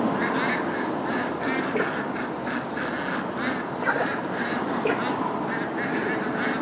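A dense, continuous chorus of many overlapping animal calls, with a few quick high chirps over it.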